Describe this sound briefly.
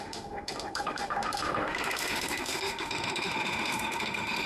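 Glass marbles rolling and clattering down grooved wooden wave-slope tracks, a steady rolling rumble full of rapid clicks as they knock the curves and each other.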